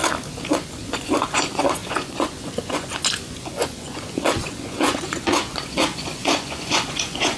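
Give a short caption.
A person chewing crunchy food close to the microphone.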